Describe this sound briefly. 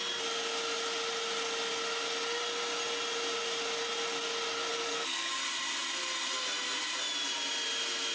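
Vacuum cleaner motor running loud and steady, with a high whine that rises to speed just as it begins and shifts in pitch a couple of times, cleaning out the car's interior.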